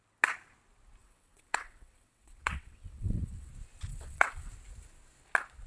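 Five sharp clicks, a second or so apart, over a low rumbling that sets in about halfway through.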